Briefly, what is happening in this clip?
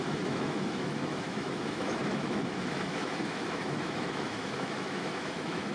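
A tall waterfall falling onto rocks and into a plunge pool: a steady, loud rush of water with a deep rumble, unbroken throughout.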